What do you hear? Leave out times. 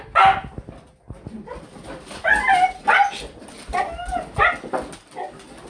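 A pack of husky-type dogs howling, yipping and barking together in a wavering chorus, excited at feeding time.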